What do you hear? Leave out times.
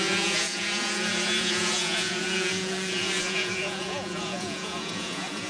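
Several grass-track racing motorcycles running a race, their engines revving and rising and falling in pitch as the riders accelerate and pass.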